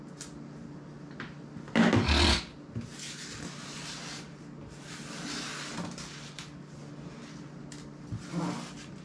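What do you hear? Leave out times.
Handling noises on a tabletop as a phone and a power bank are picked up and set down.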